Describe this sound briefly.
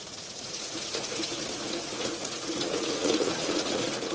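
Heavy rain falling steadily as a dense hiss.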